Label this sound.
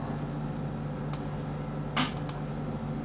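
mouse click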